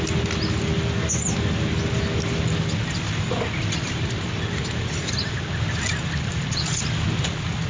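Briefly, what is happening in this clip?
Outdoor ambience: a steady low rumble with scattered short bird chirps and faint clicks.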